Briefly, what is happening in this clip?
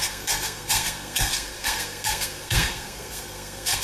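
Granite pestle pounding fried red chilli and coconut sambol in a granite mortar: a quick, steady run of dull stone thuds with a crunch of the coarse mixture being crushed.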